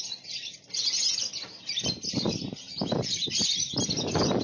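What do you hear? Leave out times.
A flock of caged budgerigars chattering and chirping without pause.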